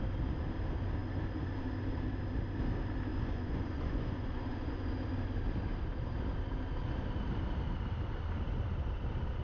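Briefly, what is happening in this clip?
Honda XL1000V Varadero's V-twin engine running steadily under way, with wind rush over the bike. The engine note rises and falls a few times as the road changes.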